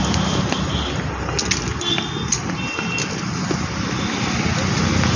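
Road traffic rumble that grows louder near the end, with scattered light clicks and a couple of brief high chirps.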